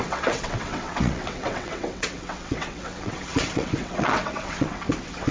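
Dry-erase marker writing on a whiteboard: a run of short scratches and taps from the tip on the board, with light handling noises.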